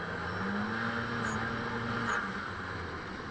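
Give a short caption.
Drift car engine revving up, held at high revs.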